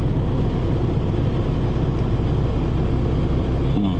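Semi-truck diesel engine idling, a steady low rumble heard from inside the cab.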